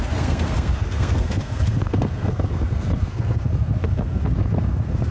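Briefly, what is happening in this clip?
Wind buffeting the microphone over the rumble of a moving car for about the first two thirds. After a sudden cut, a diesel locomotive hauling a train is heard approaching.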